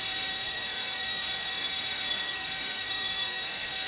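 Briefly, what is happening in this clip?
Air spray gun hissing steadily as it sprays paint.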